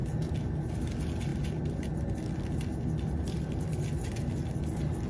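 Seasoning sprinkled onto raw rib tips in a bowl, a light patter of grains, over a steady low hum.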